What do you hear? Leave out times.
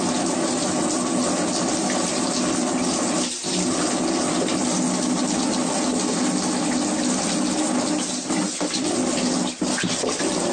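Running shower water splashing into a plastic shower tray, a loud steady rush with a few brief breaks.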